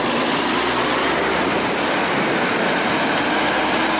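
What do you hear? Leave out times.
Diesel semi-trucks pulling dump trailers driving past close by.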